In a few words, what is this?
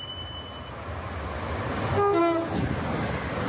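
train horn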